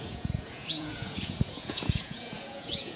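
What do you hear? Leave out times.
Small birds chirping in the background, with soft taps and scuffs from goats' hooves.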